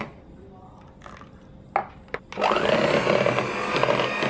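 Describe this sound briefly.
A few light knocks.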